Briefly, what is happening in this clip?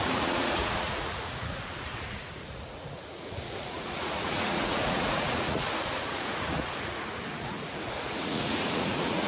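Small Black Sea waves washing onto a beach.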